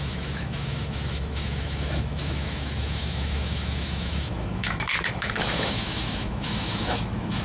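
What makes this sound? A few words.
spray can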